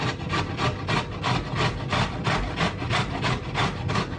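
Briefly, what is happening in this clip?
Raw pumpkin being grated on a stainless-steel box grater.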